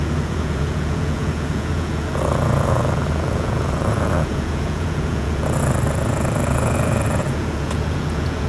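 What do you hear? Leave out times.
Shih tzu puppy growling low while guarding the mango seed in its mouth.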